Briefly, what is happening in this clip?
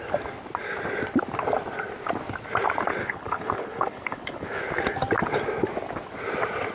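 Footsteps along a forest portage trail.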